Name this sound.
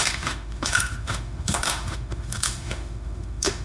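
slime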